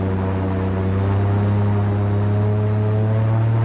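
V8 airboat engine and its big rear fan running steadily under way, with the pitch rising slightly in the second half.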